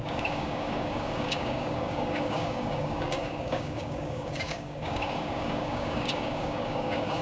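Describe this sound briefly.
Dashi stock poured in a steady stream from a plastic measuring jug into an aluminium saucepan, over a steady background hum with a constant low tone and a few light clicks.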